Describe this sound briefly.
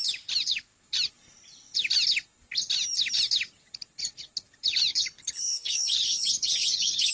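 Bar-winged prinias (ciblek) singing.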